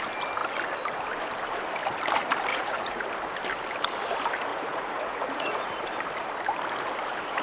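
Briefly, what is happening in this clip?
Shallow river current running steadily through a riffle, with a few brief louder splashes, one of them a hooked fish breaking the surface.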